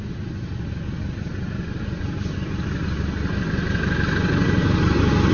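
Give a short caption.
CC203 diesel-electric locomotive approaching and passing close by.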